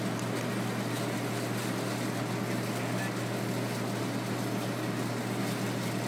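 Steady low hum of rooftop air-conditioning equipment running, over a constant hiss.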